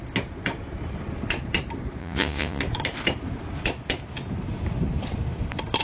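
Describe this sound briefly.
Irregular metallic clicks and knocks of starter-motor parts being handled and fitted onto the armature shaft at a metal workbench, over a steady low background rumble.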